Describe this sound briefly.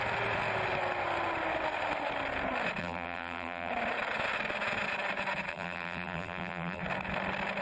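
Suzuki GSX-R750 sport bike's inline-four engine at speed, its pitch rising and falling with throttle and gear changes, with a couple of quick shifts in pitch. Heavy wind rush on the bike-mounted camera runs under it.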